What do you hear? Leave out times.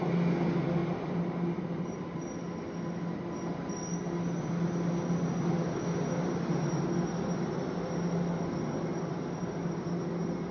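Toronto Rocket subway train pulling into an underground station, its rumble growing louder as it comes in alongside the platform, with a steady low hum.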